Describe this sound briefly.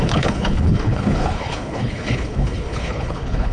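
Wind buffeting the microphone over water moving against a small boat's hull.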